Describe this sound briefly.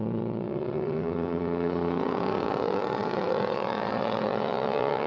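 Car engines revving in quick rises and falls as vehicles drive past, in two bouts.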